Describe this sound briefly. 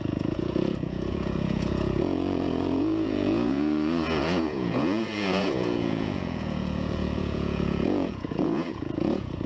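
Dirt bike engine revving up and down over and over as the bike is ridden on a rough woods track.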